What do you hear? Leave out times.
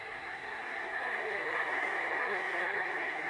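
Moshi voice-response alarm clock playing its sleep sound through its small speaker.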